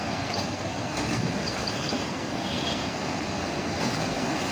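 Canal water gushing out through a weir's sluice gates and churning into white water, a loud, steady rush.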